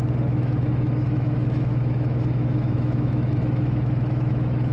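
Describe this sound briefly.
Ship's diesel engine running steadily, heard aboard the vessel as an even, unbroken low drone with a steady hum.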